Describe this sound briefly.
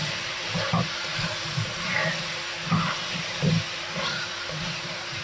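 Chopped vegetables sizzling in butter and oil in a stainless-steel pressure-cooker pot while a wooden spoon stirs them: a steady frying hiss with irregular soft knocks and scrapes of the spoon and the tumbling vegetables.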